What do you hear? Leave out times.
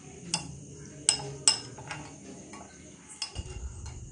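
A steel spoon stirring a thin sauce in a cut-glass bowl, clinking against the glass in irregular light taps.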